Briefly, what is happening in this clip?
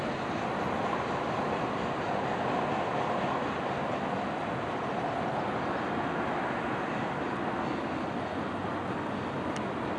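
Mixed freight train's cars rolling away along the track, a steady rail rumble with wheel noise.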